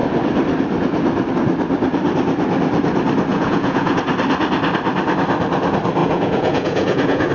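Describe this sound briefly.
Steam locomotive hauling a passenger train approaching along the line.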